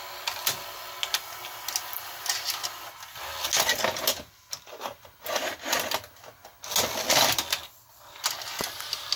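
Fisher FVH-4901 VCR's tape-loading mechanism working a VHS cassette: scattered clicks and clacks of levers and gears, with the loading motor whirring in three short spells in the middle. The loading belt driving it is loose.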